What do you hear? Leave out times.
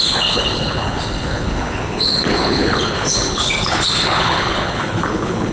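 Table tennis rally.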